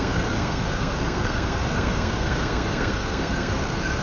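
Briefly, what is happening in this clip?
Light rain falling steadily as an even hiss, over a continuous high-pitched insect trill that breaks off briefly now and then.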